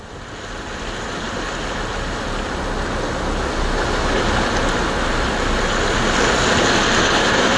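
Ocean surf: a steady rush of breaking waves that fades in, swells to its loudest about six and a half seconds in, then eases a little.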